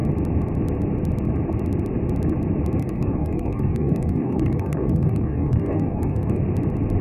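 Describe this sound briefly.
Forest stream rushing over stones and shallow riffles, a steady even rushing noise.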